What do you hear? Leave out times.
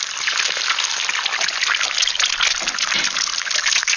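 Eggs frying in oil on a hot flat-top griddle: a dense, steady crackle and sizzle.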